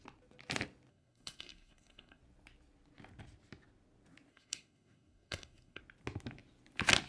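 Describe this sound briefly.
Clear protective plastic film being peeled off the back of a smartphone.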